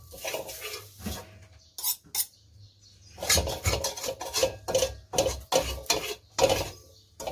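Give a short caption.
Metal spatula scraping and clanking against a steel wok, stirring dry-roasting enoki mushrooms with no oil, so the strokes come with little sizzle. The strokes are irregular.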